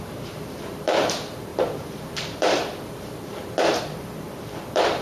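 A person doing single-leg hops in sneakers on a hard floor, landing on the ball of the foot: a thud at each landing, four heavy ones about a second apart with a couple of lighter taps between.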